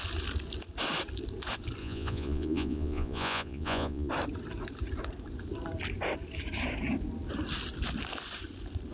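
A wild boar moving about right beside the trail camera: irregular crunches, scrapes and sharp clicks from dry ground and debris, close to the microphone.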